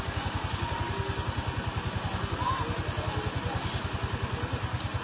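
A small engine idling steadily nearby, a rapid, even low throb that does not change.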